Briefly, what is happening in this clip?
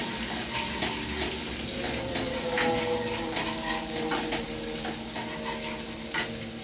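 Chopped onion and garlic sizzling gently in melted butter in a sauté pan on low heat, stirred with a wooden spoon scraping the pan bottom.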